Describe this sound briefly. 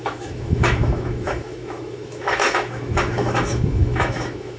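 Handling noise from work on graphics-card fan wiring.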